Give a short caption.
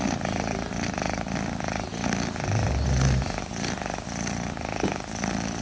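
Scottish Fold cat purring faintly while its head is stroked; the low purr swells and fades in slow waves.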